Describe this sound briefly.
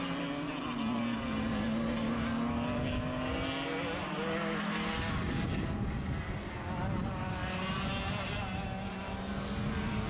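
Several racing kart engines running on the circuit at once.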